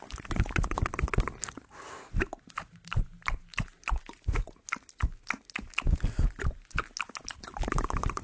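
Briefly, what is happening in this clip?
Fingers scratching and rubbing a fluffy microphone windscreen up close, a loud crackling scrape.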